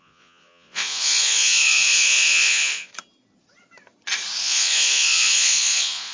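Maktec electric circular saw run in two loud bursts of about two seconds each, its motor whining high as the blade cuts timber. After the second burst it carries on more quietly and steadily.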